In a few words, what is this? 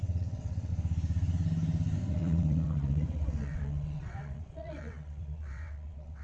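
engine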